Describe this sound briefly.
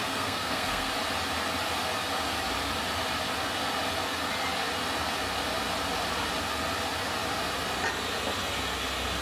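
A steady hiss with a couple of faint metal taps from a small hammer working a part held in a bench vise.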